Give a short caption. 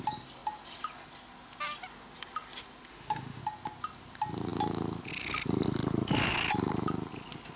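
Domestic cat purring in steady rhythmic phrases.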